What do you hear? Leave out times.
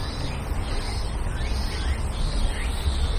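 Outdoor ambience.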